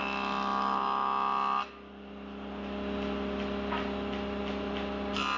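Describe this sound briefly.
Wood jointer (surface planer) running with a steady whine and the harsh noise of its cutter head planing a board.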